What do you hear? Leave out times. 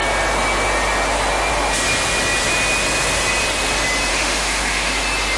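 GTU 1000 megawatt-class gas turbine spooling up after light-off: a whine climbing steadily in pitch over a loud rush of air and combustion.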